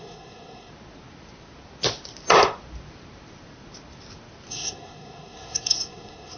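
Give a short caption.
Parts of an old Klein electrician's pocket knife, steel blades, springs and brass liners, clicking and clinking as they are worked apart by hand.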